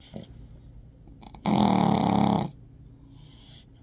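A sleeping Boston terrier snoring: one loud snore about a second long near the middle, between quieter breaths, with a soft hissing breath near the end.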